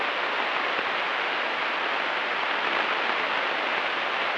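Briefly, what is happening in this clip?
Steady, even hiss of a Cessna 172 Skyhawk's engine and airflow noise in flight, heard through the aircraft's headset intercom feed, which cuts off the deep engine drone.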